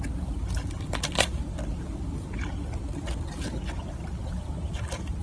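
A hoe chopping and scraping into wet mud and grass, with irregular wet strikes and squelches, the sharpest one about a second in, over a steady low rumble.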